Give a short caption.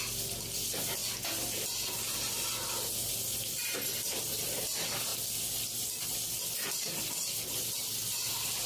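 Pancit noodles and vegetables stir-frying in a wok with a steady sizzle, while a metal utensil scrapes and clinks against the pan again and again as the food is tossed.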